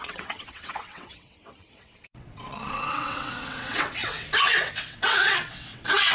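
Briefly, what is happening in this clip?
A small dog splashing about in water in a plastic paddling pool for a long stretch.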